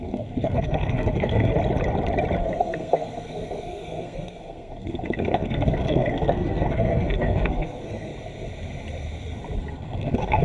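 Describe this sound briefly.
Scuba diver breathing through a regulator underwater.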